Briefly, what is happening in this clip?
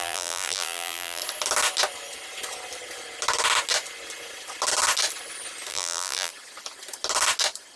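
Claw hammer tapping steel pins into the holes of a 3D-printed plastic cycloidal-drive base ring.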